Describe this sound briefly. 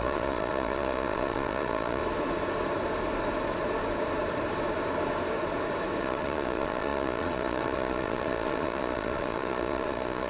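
Steady flight-deck noise inside a C-17 Globemaster III in flight.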